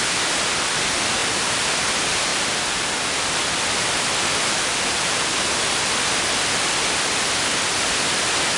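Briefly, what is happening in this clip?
Steady hiss of static from an analogue TV receiver tuned to a weak, distant VHF signal, with no programme sound coming through.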